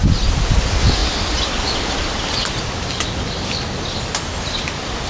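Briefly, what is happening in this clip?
Barn swallows twittering: a run of short high chirps from birds perched in a tree.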